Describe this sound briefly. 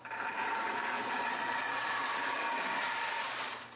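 Marx tin toy train running on the layout track: a steady whine from its electric motor and gears with rattling wheels.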